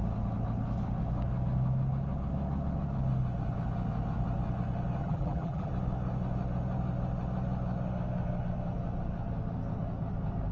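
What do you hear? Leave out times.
Volvo B9TL double-decker bus's six-cylinder diesel engine and drivetrain running on the move, heard inside from the upper deck.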